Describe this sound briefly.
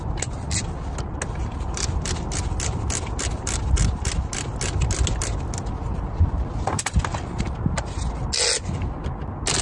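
Hand work on a car's front wheel hub: a run of light metal clicks, taps and scrapes.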